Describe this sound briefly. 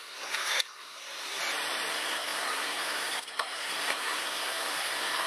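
Steady workshop background noise, with scattered light clicks and knocks from parts and tools being handled.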